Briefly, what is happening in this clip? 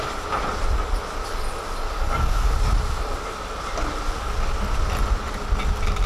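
Hitachi Zaxis 330LC excavator's six-cylinder diesel running hard with a steady whine, as it digs soil and swings to dump it into a dump truck. A few sharp clanks and knocks of the bucket and falling soil and rock come through the rumble.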